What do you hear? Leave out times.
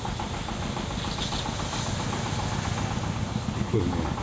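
A steady low motor drone, running evenly throughout.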